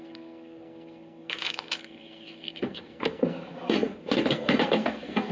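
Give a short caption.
Bagels being handled into a parchment-lined air fryer basket: crinkling parchment and light knocks.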